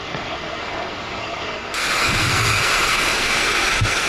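Rushing whitewater, faint for the first two seconds, then louder and closer after a sudden change about halfway, with a few low thumps.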